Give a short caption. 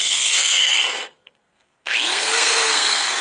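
Hand grinder on the metal of an 8.8 rear axle housing, grinding it clean.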